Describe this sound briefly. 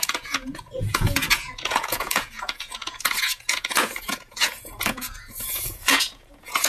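Fingernails scratching and picking at the seal of a cardboard phone box.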